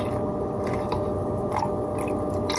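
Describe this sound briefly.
Clove-infused water pouring through a funnel into a plastic bottle.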